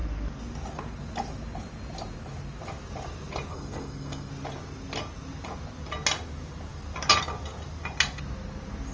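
Light metallic clicks and taps as a wing screw is undone and the aluminium blade-guard cover plate of an old Makita groove cutter is lifted off. Several sharper knocks come in the second half.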